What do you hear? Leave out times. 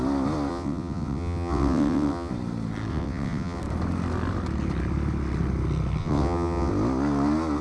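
Motocross bike's engine heard from on board, close to the rider, rising and falling in pitch again and again as the throttle is opened and shut over the track.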